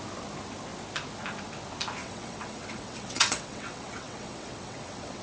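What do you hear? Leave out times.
A cat eating dry kibble from a plastic bowl: a few faint, scattered crunches and clicks.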